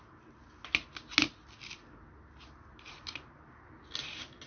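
Small handling noises of crochet work: short rustles and clicks as the metal crochet hook and yarn are worked between the fingers, loudest about a second in, over a faint steady hiss.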